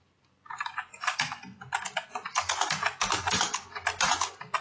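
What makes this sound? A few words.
keyboard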